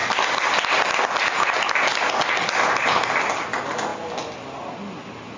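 Audience applauding in a room, starting abruptly and dying away about three and a half seconds in.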